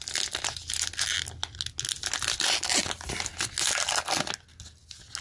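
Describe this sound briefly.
Wrapper of a 2019 Topps Heritage baseball card pack being torn open by hand.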